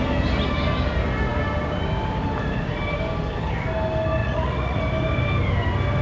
大福村, Hsiao Liouciou Island - In the temple square
In the temple square, Birds singing, Traffic Sound
Zoom H2n MS +XY
Liuqiu Township, Pingtung County, Taiwan